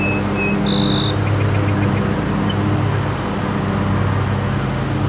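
Birds calling: a few short high whistled notes, then a quick run of about eight chirps a second, over a steady low mechanical hum.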